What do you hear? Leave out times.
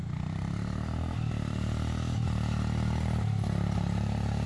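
Turbocharged Gilson lawn tractor's Kohler engine running under throttle, its pitch rising and falling as it speeds up and slows.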